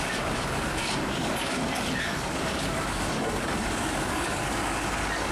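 Old diesel tractor-trailer truck running as it pulls slowly past, its engine rumbling under a steady clatter of rattles and clanks from the trailer and container bouncing over a rough road.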